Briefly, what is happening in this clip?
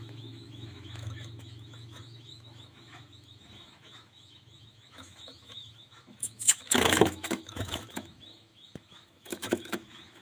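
Zebra finches chirping with short, high calls.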